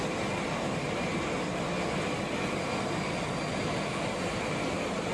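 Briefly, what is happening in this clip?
BS-D70 mini copper cable wire granulator running during a test: a loud, steady mechanical din from the crusher, conveyor and air separator as cable is ground into copper and plastic granules.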